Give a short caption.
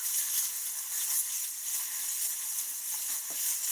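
Dry tall grass rustling and crackling close to the microphone as someone crawls through it, with stalks brushing against clothing.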